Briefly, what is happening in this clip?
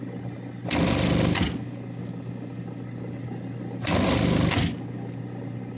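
Industrial sewing machine stitching in short runs.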